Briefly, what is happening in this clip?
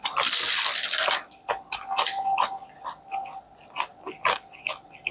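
Close-miked eating of McDonald's fries.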